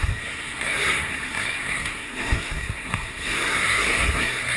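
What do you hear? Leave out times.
Dirt bike engine revving up and falling off again and again as it is ridden over an indoor dirt track, with wind rush on a helmet-mounted microphone and an occasional sharp knock from the bumps.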